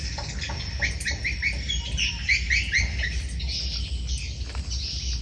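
A songbird calling a quick run of short, high chirps, about four a second, starting about half a second in and lasting some two seconds, over a steady low background noise.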